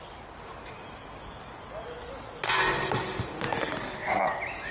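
A disc striking the chains of a DisCatcher disc golf basket: a sharp metal clank with ringing about halfway through, then a second hit, a run of chain rattles and a last clatter shortly after.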